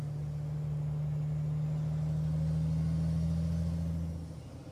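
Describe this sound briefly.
Semi truck's diesel engine heard from inside the cab, pulling in stretches.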